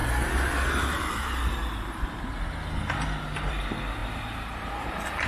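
Low rumble of road traffic, with a few faint clicks a little after three seconds and near the end.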